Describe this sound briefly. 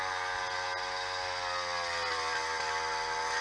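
YD100 two-stroke bicycle engine with a window piston running at speed.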